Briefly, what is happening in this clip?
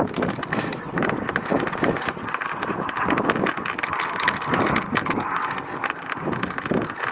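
Continuous clicking, rattling and scraping of a plastic kayak rudder assembly being worked loose from its stern bracket by hand, with many sharp clicks.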